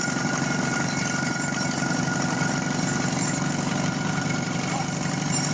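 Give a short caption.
YSP45 pneumatic stoper rock drill running: a steady, rapid mechanical rattle.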